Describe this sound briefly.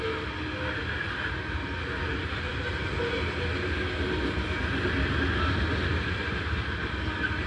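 Norfolk Southern freight train's coal hopper cars rolling past, a steady rumble of steel wheels on rail.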